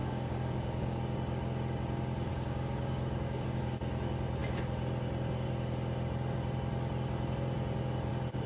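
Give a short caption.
John Deere riding lawn tractor's engine idling steadily, with no revving. A few faint clicks sound over it.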